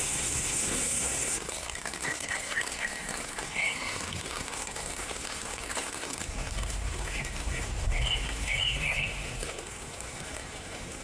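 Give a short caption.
Rain falling steadily as an even hiss.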